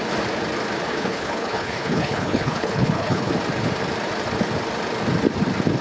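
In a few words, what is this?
traffic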